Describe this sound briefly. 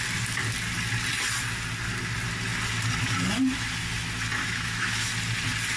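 Udon noodles and kimchi sizzling steadily in a nonstick frying pan while being stirred and tossed with a slotted spatula, with a few sharp knocks of the spatula against the pan.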